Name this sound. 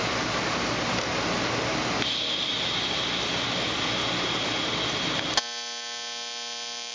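TIG welder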